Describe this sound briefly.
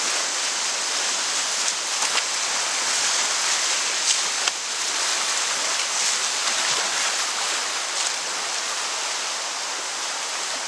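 Rushing whitewater of a river rapid, heard from a kayak running it.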